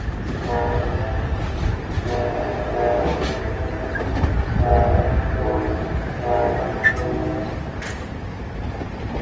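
NJ Transit commuter train rolling away with a steady low rumble while its horn sounds four blasts, the middle ones long: the warning given for the road crossing just ahead.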